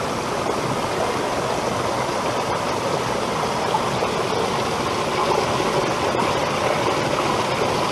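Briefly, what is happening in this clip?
A small rocky mountain stream trickling and splashing over mossy stones.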